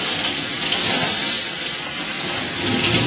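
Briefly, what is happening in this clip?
Kitchen tap running, its stream splashing onto an enamel-coated griddle plate held under it in a stainless-steel sink as the plate is rinsed with clean water. A steady, splashy hiss that shifts a little as the plate is turned in the stream.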